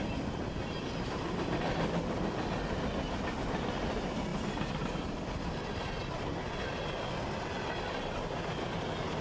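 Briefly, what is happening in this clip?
Cars of a CSX mixed freight train (boxcars, covered hoppers, tank cars) passing close by, their steel wheels rolling over the rails in a loud, steady noise throughout.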